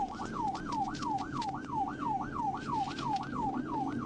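Police car siren in yelp mode, a fast up-and-down wail repeating about four times a second, recorded from inside the pursuing cruiser over its engine and road rumble.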